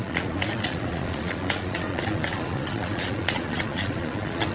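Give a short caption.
A tarot deck being shuffled by hand, overhand style.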